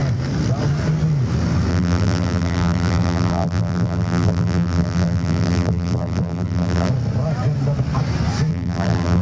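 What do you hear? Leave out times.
Trail motorcycles (dirt bikes) racing around a dirt grasstrack circuit, their engines revving up and down again and again as the riders accelerate and shift.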